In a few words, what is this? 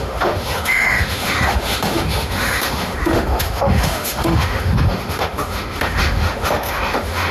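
crow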